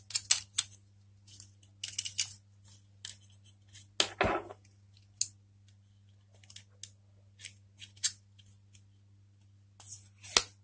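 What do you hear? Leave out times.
Irregular plastic clicks, scrapes and light knocks from handling an Intel stock CPU cooler fan while prying the label off its hub with a small screwdriver.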